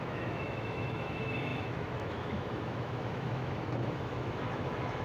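Steady low background rumble with hiss, and one short knock about three and a half seconds in.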